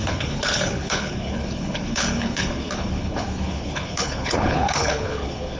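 Irregular sharp metal clicks and taps of a spanner tightening the axle nuts of a bicycle's front wheel against the fork, with a short cluster of clatter about four and a half seconds in.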